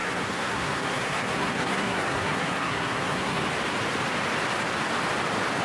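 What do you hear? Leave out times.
Motorboat under way.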